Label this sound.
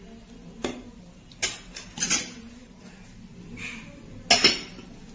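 spoon and glass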